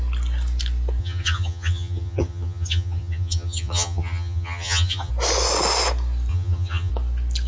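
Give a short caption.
A person eating instant cup noodles close to the microphone.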